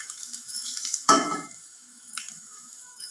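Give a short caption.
Paratha sizzling as it fries in a nonstick pan, pressed with a silicone spatula.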